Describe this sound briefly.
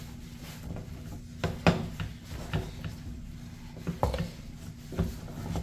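Wooden spatula stirring and pounding thick fufu dough in a small metal saucepan: rubbing and scraping with irregular knocks against the pot.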